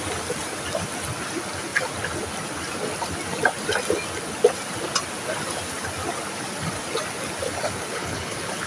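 Creek water trickling over rocks, a steady low rush, with a few short sharp sounds about four seconds in.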